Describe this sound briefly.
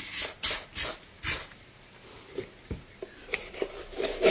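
Hand tool scraping old cork filler out of a leather shoe's bottom, a long run of quick, rough scraping and rubbing strokes, to clear it for new cork.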